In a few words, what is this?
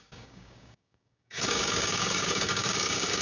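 impact wrench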